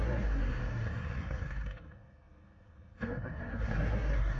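Force 125 two-stroke outboard being cranked by its electric starter in two bursts, one to about two seconds in and another from about three seconds in, a steady whirring churn that never catches. It is a cold start after months of sitting, which the owner suspects is hampered by old gas.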